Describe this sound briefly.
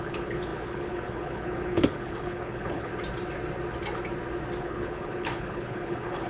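Broth being ladled through a canning funnel into glass jars of peppers: liquid pouring and dripping, with a few sharp clinks of the ladle against funnel or glass, over a steady hum.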